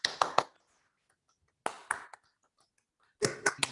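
Scattered hand claps heard over a video call: a quick run of a few claps at the start, one about two seconds in, and a few more near the end.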